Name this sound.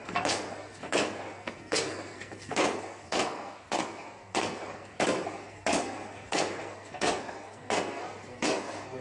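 battle rope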